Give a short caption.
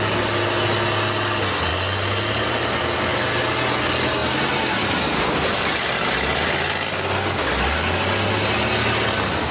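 School bus engines revving under load in a demolition derby, their pitch rising and falling.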